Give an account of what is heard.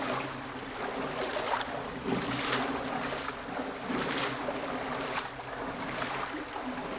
Soundscapes > Nature
A recording of me wading through water in a small tunnel.
ambience, field, flowing, Re, recording, wading, water